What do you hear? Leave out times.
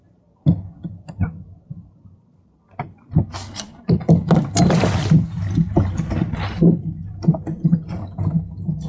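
Knocks and thunks on the hull of a 1965 Sunfish sailboat as the sailor pushes off and climbs aboard, with water sloshing and splashing against the hull.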